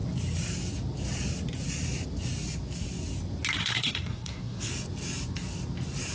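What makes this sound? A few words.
spray can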